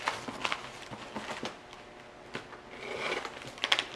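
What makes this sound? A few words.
packaging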